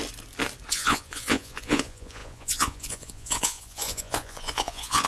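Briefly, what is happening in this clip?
Close-miked biting and chewing of frosty carbonated ice.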